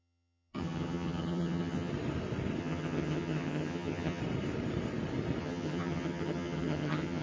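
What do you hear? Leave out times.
Butane blowtorch flame hissing steadily as it sears sliced raw fish, over a steady low hum.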